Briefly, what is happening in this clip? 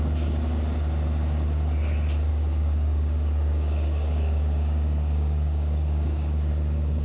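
Passenger train coaches rolling slowly past over a loud, steady low hum of running machinery.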